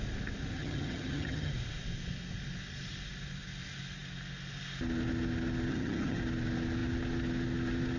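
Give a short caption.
Sea-Doo personal watercraft engine running at speed over water, holding a steady pitch that shifts a little with the throttle.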